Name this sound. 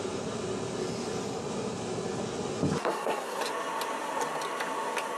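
screwdriver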